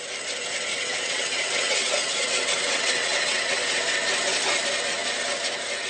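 Horizontal metal-cutting bandsaw blade cutting through 3-inch Schedule 40 steel pipe: a steady high hiss of the teeth on steel, with a few steady tones beneath it. It swells through the middle and eases off near the end.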